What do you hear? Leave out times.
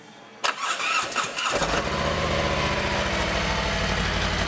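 2018 Harley-Davidson Road King's V-twin engine with Rinehart exhaust being started.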